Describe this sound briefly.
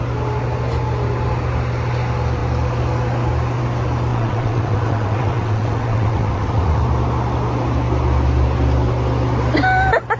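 Steady low hum and rumble of background machinery or traffic.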